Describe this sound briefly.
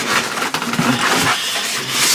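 Cardboard box and packing rustling and scraping as an electric scooter is lifted out of it.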